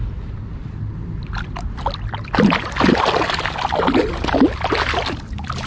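A hooked trout splashing and thrashing at the water's surface close at hand, a run of quick loud splashes starting about two and a half seconds in over a low steady river background.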